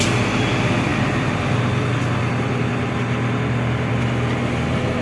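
Diesel dump truck engine running steadily at low speed as the truck creeps forward, with one short sharp tick just after the start.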